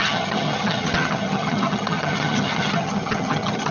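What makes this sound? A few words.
machine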